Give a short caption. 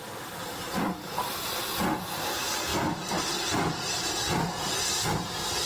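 Steam locomotive working away from a stand: exhaust chuffs over a steady hiss of steam, the beats coming closer together as it gathers speed.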